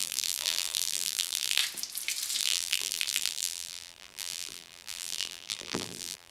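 Water spattering and trickling from a leaking metal bucket, with many small drop clicks, dying away about three and a half seconds in. A single dull knock about five and a half seconds in.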